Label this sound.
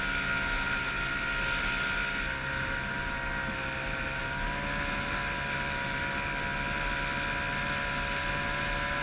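outboard motor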